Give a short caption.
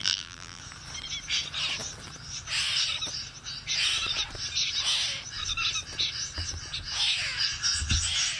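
A dense chorus of short animal calls: many quick chirps packed close together, with a steady high trill running under them for much of the time.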